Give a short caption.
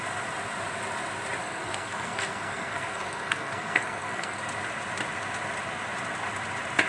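Tempeh cubes frying in a pan: a steady sizzle with scattered small pops and clicks.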